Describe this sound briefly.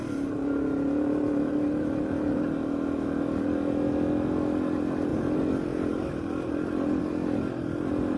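Yamaha TW200's single-cylinder four-stroke engine running at a steady, light throttle as the bike is ridden along a dirt track, its note shifting only slightly in pitch.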